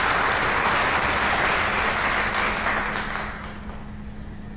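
Audience applauding, the clapping fading out about three seconds in.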